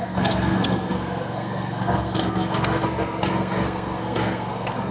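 A motor running steadily with an even, low hum.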